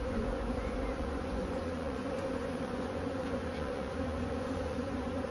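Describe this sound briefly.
A mass of honeybees buzzing in a steady, unbroken hum around an opened hive. It is the sound of a defensive colony, agitated by being moved into a new hive.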